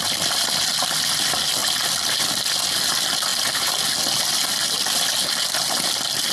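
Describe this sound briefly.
A steady stream of water pouring from a plastic pipe and splashing onto rocks into a shallow muddy pool.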